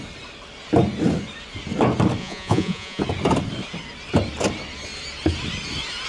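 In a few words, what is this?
pitchfork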